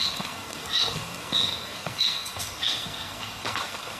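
A forest bird repeating a short high call five times, about two-thirds of a second apart, then a few sharp steps on the leaf-covered trail near the end.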